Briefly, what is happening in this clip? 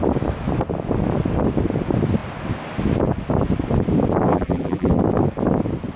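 Wind buffeting the microphone in irregular gusts over the steady wash of surf breaking on a sandy beach.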